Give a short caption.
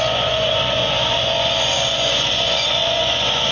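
Massey Ferguson 385 tractor's front-mounted hydraulic tree cutter, its circular saw blades spinning with a steady whine as they cut through tree branches, over the tractor's engine running.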